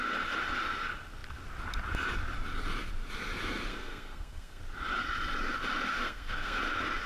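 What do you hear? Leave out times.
Snow hissing and scraping under a rider sliding down a groomed run, with wind buffeting the microphone.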